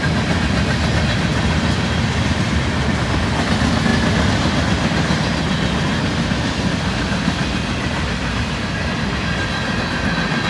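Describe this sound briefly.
Freight cars of a long mixed freight train rolling steadily past, a continuous rumble of steel wheels on the rails. The passing cars are covered hoppers, boxcars and tank cars.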